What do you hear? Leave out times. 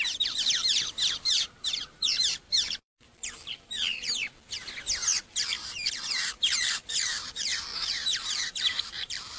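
Baby birds chirping.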